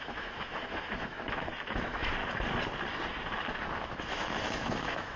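Mountain bike rolling fast over rocky dirt singletrack: a continuous rattle and tyre noise, with several sharp knocks as the wheels strike rocks, the loudest about four and a half seconds in.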